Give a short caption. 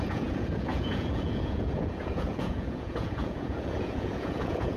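Passenger train of the Pune–CSMT Intercity Express running, with a steady rumble and wheels clicking over the rail joints.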